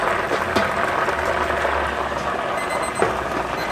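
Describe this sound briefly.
Battered boneless chicken deep-frying in a cast-iron cauldron (gamasot) of hot oil: a loud, steady sizzle and crackle with scattered sharp clicks and taps.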